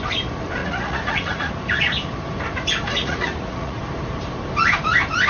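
Budgerigars chattering: short groups of chirps every second or so, with a quicker run of chirps near the end.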